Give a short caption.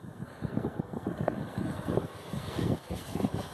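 Wind buffeting the microphone and road noise from a bicycle rolling along asphalt, uneven and gusty.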